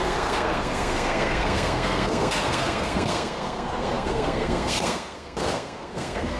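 Busy street ambience: a steady low rumble of traffic and background voices, broken by a series of sharp metallic clanks and knocks, the loudest about five seconds in. These are market stall frames of metal tube poles being handled and fitted together.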